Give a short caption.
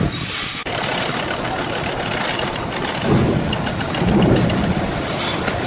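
Sawmill machinery running: a steady mechanical din full of clanks and clicks, with a few heavy low thumps.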